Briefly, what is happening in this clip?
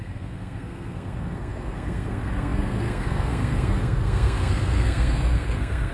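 Wind buffeting the microphone.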